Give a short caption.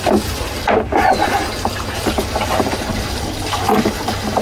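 Knife cutting up raw whole chickens on a wooden cutting board.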